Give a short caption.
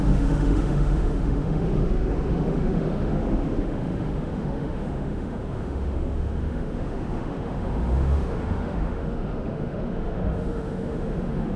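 Street ambience dominated by steady road traffic.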